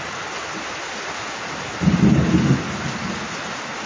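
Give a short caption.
Steady rain.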